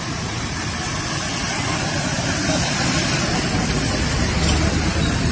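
Wind buffeting the microphone: a steady low rumble with hiss, a little louder about four and a half seconds in.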